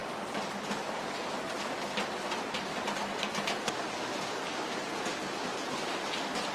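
Steady rain falling: an even hiss with many small, sharp drop hits scattered through it.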